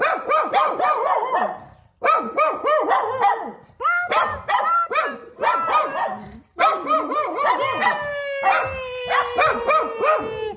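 Small long-haired dog barking rapidly in quick runs: alert barking at a person approaching the house. From about 8 seconds in, a long, slowly falling howl-like note runs for about three seconds under the barks.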